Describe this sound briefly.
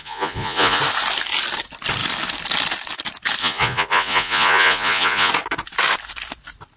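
Small plastic clicks and taps as a screwdriver works the battery cover of a Henry Mini desk vacuum.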